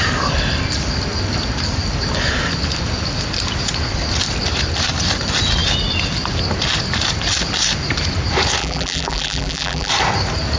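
Steady high insect drone over low outdoor rumble. In the second half come a cluster of short crackles and taps as sauce is brushed onto a chicken roasting on a stick over hot embers.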